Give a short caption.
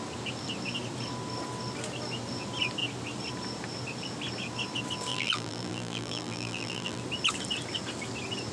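A flock of five-to-seven-week-old pullets softly peeping and chirping, with a few sharp taps now and then.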